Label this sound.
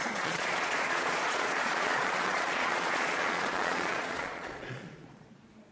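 audience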